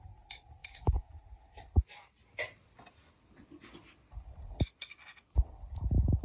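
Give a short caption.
Metal fork clicking and tapping against a ceramic plate while jalapeño slices are placed on fried chicken burger patties.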